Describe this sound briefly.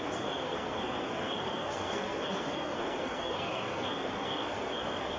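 Forest ambience: a steady high insect buzz over a faint hiss.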